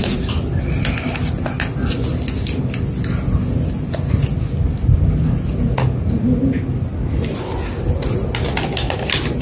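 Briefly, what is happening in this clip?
Paper slips being folded by hand and dropped into a plastic bowl: faint rustling and crinkling with scattered light clicks.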